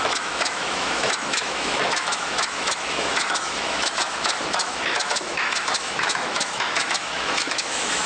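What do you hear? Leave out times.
Pneumatic roofing nailer firing into asphalt shingles: rapid, irregular sharp clacks, one after another, over a steady background hiss.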